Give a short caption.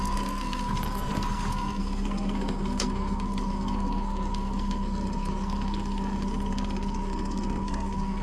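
Boat outboard motor running steadily at slow trolling speed: a constant low hum with a fainter, higher steady tone.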